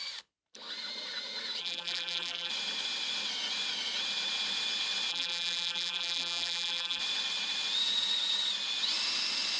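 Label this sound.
drill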